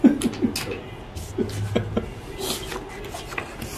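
Playing cards being dealt from a dealing shoe onto a felt blackjack table: a scattering of soft clicks and taps, with a few brief murmured voices over a low steady hum.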